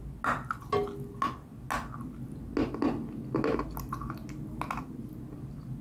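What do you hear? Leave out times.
Close-up chewing and crunching of a bitten-off mouthful of grey-green edible clay.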